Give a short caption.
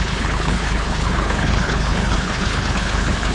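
A tractor engine running steadily, with surf washing on the beach and men's voices calling now and then.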